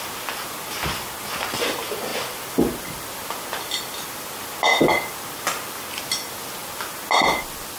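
Two sharp glass clinks, each with a brief ringing tone, about four and a half seconds in and again near the end, from a glass jar and its lid on a table. Soft rustles of plastic-wrapped packs being handled come before them.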